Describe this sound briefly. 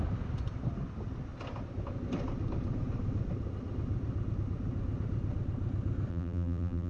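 Kawasaki Vulcan 2000's big V-twin engine running steadily under way, with wind and road rush.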